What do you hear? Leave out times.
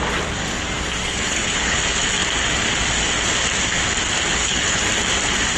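Bacon-wrapped pork tenderloin medallions and butter-coated cauliflower steaks sizzling steadily on a hot flat-top griddle, with light crackles of spattering fat.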